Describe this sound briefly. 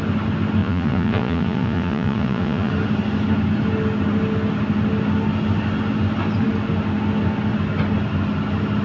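Excavator diesel engine running at a steady speed.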